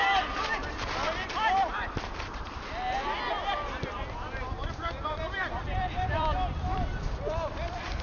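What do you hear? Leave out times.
Distant shouts and calls of footballers on the pitch during play, short scattered cries rather than continuous talk.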